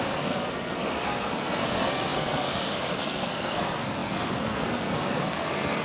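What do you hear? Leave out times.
Rough storm sea: large waves breaking and crashing in a continuous, steady rush of surf, with wind buffeting the microphone.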